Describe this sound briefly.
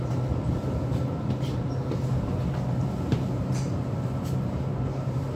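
Diesel passenger train heard from inside the carriage while running along the line: a steady engine drone with a low hum and wheel and rail noise, with occasional faint clicks.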